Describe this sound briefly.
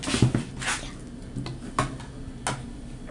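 A thick milk-and-cream mixture being poured from a blender jug into a container of cubed gelatin. It gives soft splashing noises in a few short, irregular bursts.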